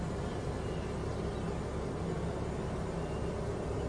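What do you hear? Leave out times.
Steady low outdoor rumble with a faint, even hum through it from the Xiaomi Mi Drone 4K's propellers as the quadcopter flies a steady automatic orbit.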